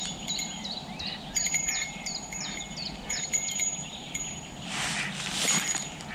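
Small bite-alarm bell on a fishing rod tinkling faintly in several short runs of jingles, the sign of a fish biting. Birds chirp alongside it.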